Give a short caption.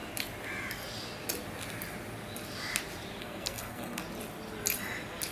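Close-up eating sounds of a person eating rice and fried fish by hand: a string of short sharp mouth clicks and smacks while chewing, with fingers working the food on a steel plate.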